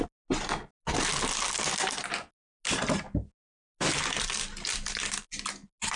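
Plastic wrap and foil pack wrappers on a Panini Prizm football hobby box crinkling and tearing as the box is opened and its packs are pulled out, in a string of short rustling bursts.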